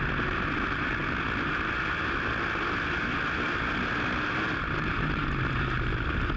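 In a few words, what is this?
race car engine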